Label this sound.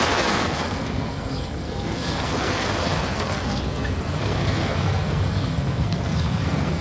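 waves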